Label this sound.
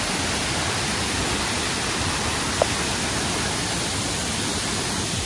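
waterfall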